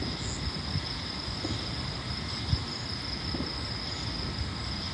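Steady, unbroken high-pitched chorus of night insects such as crickets.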